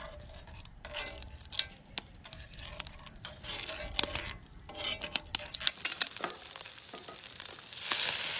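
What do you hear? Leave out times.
Food frying in a skillet over a campfire, the pan flaring up in flames and sizzling loudly.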